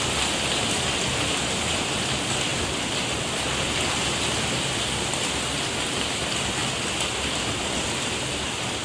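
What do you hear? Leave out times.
Hail falling on a roof.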